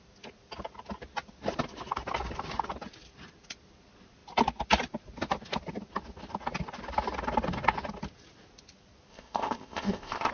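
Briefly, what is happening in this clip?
Hand screwdriver driving small screws into a metal bracket inside the plastic housing of an electric tobacco filling machine: faint scattered clicks and scraping of metal and plastic in a few short spells.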